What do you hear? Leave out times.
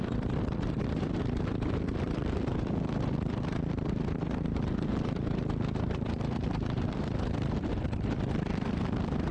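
Yamaha XT660X's single-cylinder engine heard close at the exhaust, running at a steady pace with no marked revving, with wind noise on the microphone.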